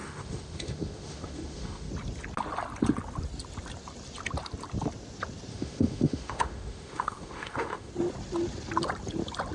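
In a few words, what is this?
water splashing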